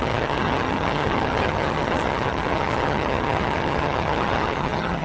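Steady running noise of a moving road vehicle, heard from inside, with a voice starting near the end.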